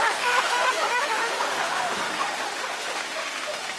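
Studio audience laughing and applauding after a punchline, a few voices standing out in the first second, the noise fading away gradually.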